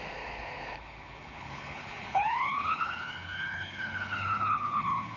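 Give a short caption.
Fire truck siren starting abruptly and wailing.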